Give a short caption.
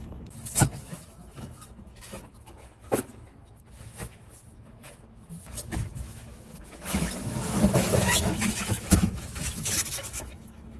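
Foam and plastic packaging rustling and scraping as a new electric bike is unwrapped, with scattered knocks and clicks.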